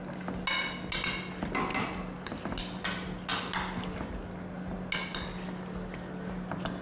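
Irregular sharp clinks of a metal spoon against a glass baking dish and small bowls, about ten over several seconds, some ringing briefly, over a steady low hum.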